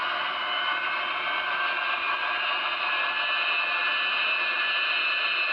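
Sound system of an MTH HO Union Pacific 'Veranda' gas-turbine locomotive model playing its turbine sound: a steady high whine over a hissing rush, growing a little louder about halfway through.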